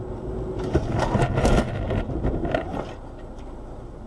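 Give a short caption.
Car interior running noise picked up by a dashcam.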